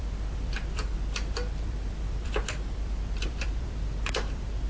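Keys on the keypad of an Elektronika D3 nixie tube calculator being pressed one after another: a series of short, sharp clicks at irregular spacing, several in close pairs.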